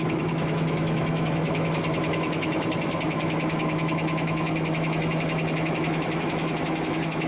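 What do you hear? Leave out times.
N-fold hard paper towel folding machine running at high speed: a loud, steady mechanical drone with a strong low hum and a fast, even clatter.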